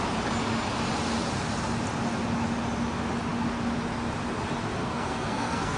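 City street traffic noise: vehicles running and passing at an intersection, with a steady engine hum over an even rumble of road noise.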